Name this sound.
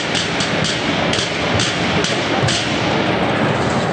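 trash can drums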